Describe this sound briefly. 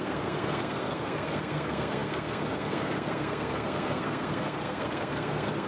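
Small excursion boat's engine running steadily under way: an even drone with several steady low tones.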